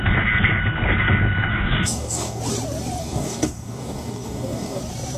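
Scale RC rock crawler's brushed electric motor and gear drivetrain whining as it creeps over rock, the whine's pitch wavering up and down with the throttle. A couple of sharp clicks, one about three and a half seconds in.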